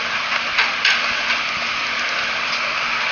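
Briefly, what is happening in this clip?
Steady outdoor hiss with scattered light ticks and clicks.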